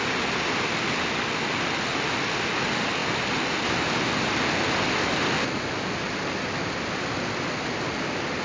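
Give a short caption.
Steady rushing noise of Victoria Falls, its water pouring down the cliff face into the gorge.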